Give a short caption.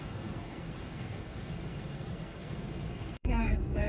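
Indoor shop ambience with a steady hum and a few steady tones.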